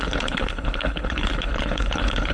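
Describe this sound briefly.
Wind buffeting a GoPro's microphone while riding a mountain bike, with short rattles and knocks from the bike over rough trail. It dips briefly a few times.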